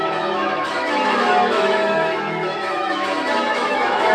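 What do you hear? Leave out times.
A ring of ten church bells rung full-circle in rounds, heard close up in the bell chamber.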